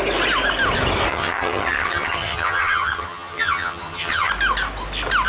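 Bengalese finch (society finch) singing: a short phrase of curved, gliding notes repeated about once a second over softer chattering.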